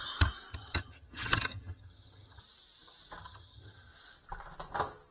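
Handling noise from a small FPV drone being picked up and set down: a few sharp clicks and knocks, a cluster of them early on and one more about four and a half seconds in, with a faint steady high hiss between them.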